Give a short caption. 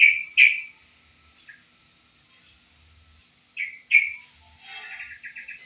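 Yellow-vented bulbul (trucukan) calling.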